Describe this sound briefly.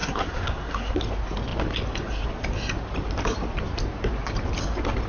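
Close-miked eating of spicy noodle soup with baby octopus: chewing, slurping of noodles and broth, and many short clicks of metal spoons and forks against the dish.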